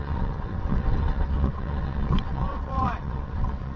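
Wind buffeting the microphone of a camera worn by a rider on a walking horse: a steady low rumble, with a few faint clicks of hooves on a stony dirt track.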